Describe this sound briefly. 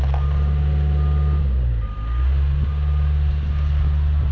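Yanmar B55W-2 wheeled excavator's diesel engine running under way.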